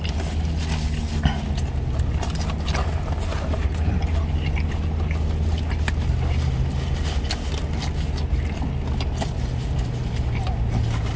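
A man chewing a mouthful of burger close to the microphone, with scattered small clicks, over a steady low hum.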